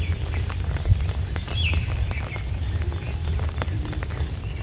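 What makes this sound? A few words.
bird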